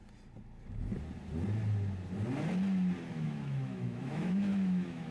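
Car engine revved from idle while the vehicle stands still, heard from inside the cabin. The engine note climbs and falls back twice, running smoothly without knocking now that its intake manifold runner flaps have been removed.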